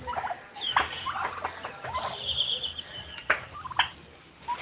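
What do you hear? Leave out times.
Domestic turkeys calling on and off, toms gobbling in quick rattling runs among many shorter calls.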